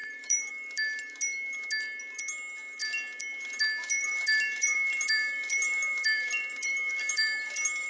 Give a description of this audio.
Aluminium windmills with tuned pentatonic chimes. Close-up. Aluminium windmills with tuned pentatonic chimes. Close-up